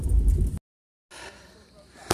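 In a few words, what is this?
car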